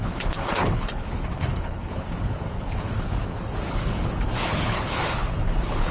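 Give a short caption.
Hurricane-force wind and driving rain rushing against a moving car, buffeting the microphone in gusts.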